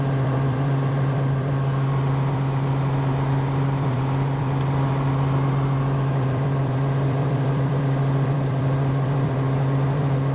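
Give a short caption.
Robinson R44 II helicopter's six-cylinder Lycoming engine and rotors running, heard inside the cabin as a steady drone with a strong low hum.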